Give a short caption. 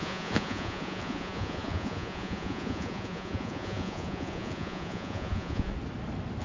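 Steady hiss of city street traffic on snowy roads.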